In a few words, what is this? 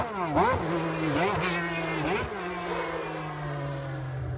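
race car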